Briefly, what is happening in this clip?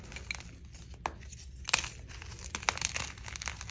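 Hands crushing and crumbling blocks of dyed blue and yellow gym chalk in a plastic tub, giving irregular soft crunches with sharp crackles and a few louder snaps.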